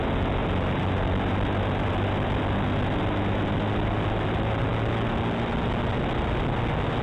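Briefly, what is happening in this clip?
Racing kart's Briggs & Stratton World Formula single-cylinder four-stroke engine heard onboard under racing throttle, very loud, its pitch rising and falling as the kart accelerates out of corners and slows into them.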